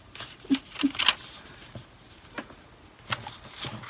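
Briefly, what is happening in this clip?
Soft rustling and brushing of paper as hands press and bend back the pages of a thick handmade junk journal, with a few light clicks and taps.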